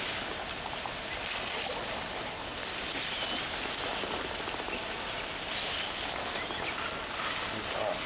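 African elephant browsing on bushes at close range: faint rustling and cracking of leaves and branches over a steady hiss, with a short chirp near the middle.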